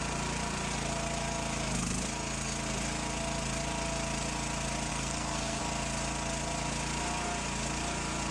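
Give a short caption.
Small engine running steadily at an even speed.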